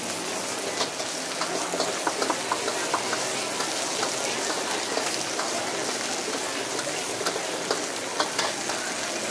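Noodles, beef and fried egg sizzling on a hot iron plate while being tossed with metal tongs: a steady sizzle with scattered small clicks and pops.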